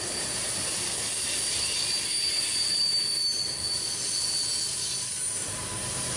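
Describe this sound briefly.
Covered hopper cars of a freight sand train rolling past steadily, with intermittent high-pitched wheel squeal from the passing wheels.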